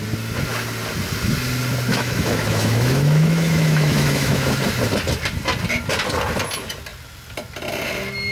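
Jeep Wrangler engine pulling the vehicle up over rocks, its pitch rising about two and a half seconds in and then settling, with rock crunching and popping under the tyres. The engine noise drops away near the end.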